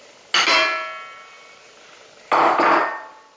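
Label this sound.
mixing bowl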